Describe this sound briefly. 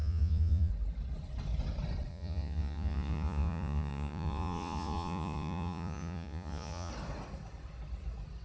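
Motor scooters and motorcycles running in slow traffic.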